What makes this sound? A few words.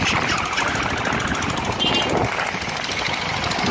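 vehicle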